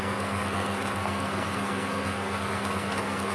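Wooden spatula stirring stink beans through a thick red curry and milk sauce in a nonstick pan, soft and continuous, over a steady low hum.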